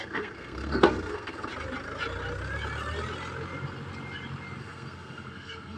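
Mahindra 475 DI tractor's four-cylinder diesel engine running under load as it pulls a loaded paddy trailer away, growing fainter with distance. A single loud knock about half a second in.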